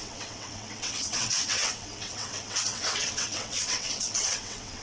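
Lidded pot simmering on a gas stove: soft, irregular bubbling and crackling from under the lid, over a steady low hum.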